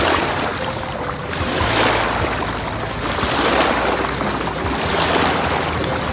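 Small wake waves washing up onto a gravelly riverbank, each one a swelling rush of water that fades again, five times, just under two seconds apart.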